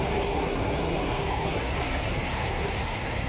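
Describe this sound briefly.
E5 series Shinkansen running through a station at high speed without stopping.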